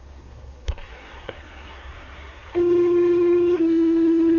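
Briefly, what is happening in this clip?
Fire-department two-tone alert page heard over a scanner radio.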